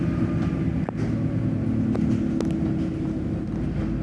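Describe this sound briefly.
Bus engine running as the bus drives along, heard from inside the bus.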